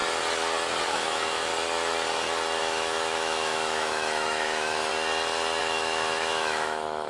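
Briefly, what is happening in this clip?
Gas-powered ice auger: a few short pull-cord tugs.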